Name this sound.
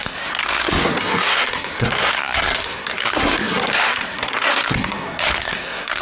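fireworks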